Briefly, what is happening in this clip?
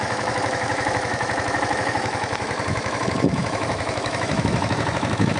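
Yamaha SR125's single-cylinder four-stroke engine idling steadily.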